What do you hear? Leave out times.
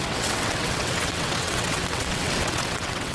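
Freight train of autorack cars rolling past.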